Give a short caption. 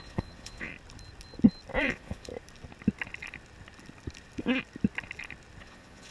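Underwater sound heard through a camera housing.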